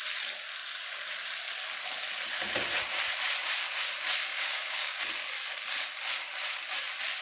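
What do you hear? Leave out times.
Chicken pieces in a sticky honey chili sauce sizzling in a nonstick wok over a high gas flame as the sauce reduces and coats them.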